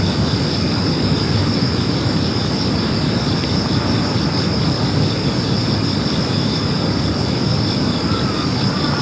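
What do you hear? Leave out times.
Insects trilling steadily in a high, even drone, over a low background rumble of outdoor noise.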